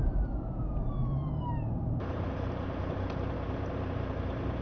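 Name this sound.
siren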